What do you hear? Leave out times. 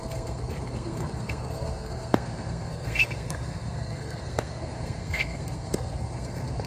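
Pickleball paddles striking a plastic ball in a quick doubles rally at the net.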